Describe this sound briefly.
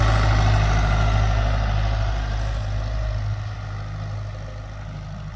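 Farm tractor's diesel engine running steadily under load while pulling a three-metre land roller.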